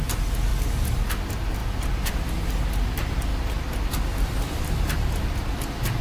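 Cabin noise of a car driving in traffic: a steady low engine and road rumble, with a light tick about once a second.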